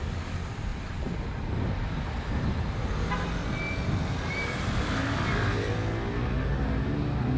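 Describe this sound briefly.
Street traffic on a city avenue.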